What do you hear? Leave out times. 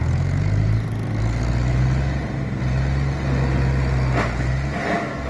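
New Holland Fiat 480 tractor's diesel engine running.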